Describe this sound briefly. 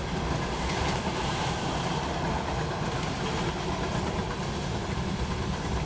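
Freight cars of a long mixed freight train, covered hoppers and tank cars, rolling past close by: a steady, loud rumble of steel wheels on rail.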